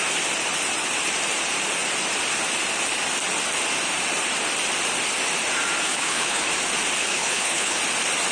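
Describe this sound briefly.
Heavy rain falling steadily on leaves and puddled muddy ground: a constant, even hiss.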